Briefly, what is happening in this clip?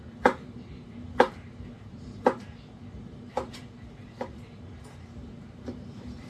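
Kitchen knife chopping soft cooked beets on a cutting board.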